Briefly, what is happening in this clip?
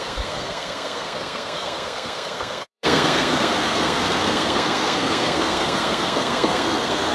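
Steady rush of a mountain stream cascading over boulders.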